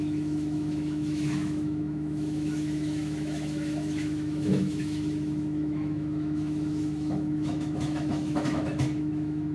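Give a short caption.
A steady low electrical hum from a kitchen appliance or fan motor, with a few light knocks of metal cookware being handled.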